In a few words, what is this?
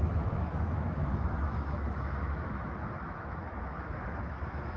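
vehicle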